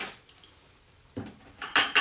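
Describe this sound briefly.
Water poured from one plastic bucket into another in a short splashing burst.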